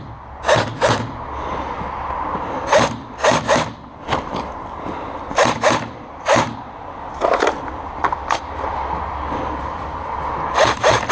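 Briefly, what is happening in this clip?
Airsoft guns firing in a bare concrete hall.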